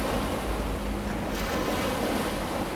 Sec., Zhongzheng Rd., Tamsui Dist.新北市 - the river sound
The sound of the river, traffic sound, Small pier
Zoom H2n MS+XY +Spatial audio
New Taipei City, Taiwan, 24 August 2016, ~18:00